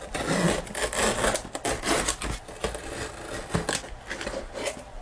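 A knife blade slicing along the taped seam of a cardboard box: a run of scratchy, crackly cutting strokes with small clicks, fading out near the end.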